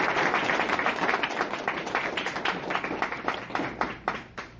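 Audience applauding, the clapping thinning out and dying away just before the end.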